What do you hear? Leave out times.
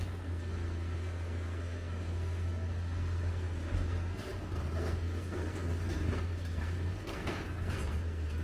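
Hyundai 290LC-9 crawler excavator's diesel engine running steadily with a deep drone while the machine works. Several sharp clatters and knocks sound over it.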